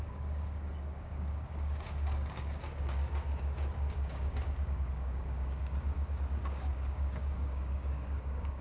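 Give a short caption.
Heavy diesel earthmoving machinery, a bulldozer with dump trucks, running steadily with a deep low engine drone.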